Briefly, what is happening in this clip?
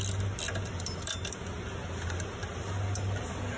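Hand ratchet with a 9/16 socket loosening the nuts on a fan hub, giving scattered metallic clicks and clinks over a steady low engine hum.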